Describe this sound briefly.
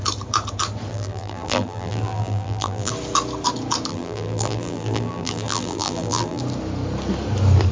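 Close-up mouth sounds of a person eating raw green chillies.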